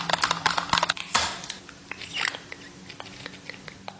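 Long fingernails tapping rapidly on a clear plastic tub lid, a dense flurry of taps for the first second or so, then a short scrape and scattered lighter taps.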